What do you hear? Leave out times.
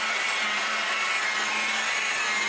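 Electric rotary polisher with a foam pad buffing car paint, its motor running with a steady whine.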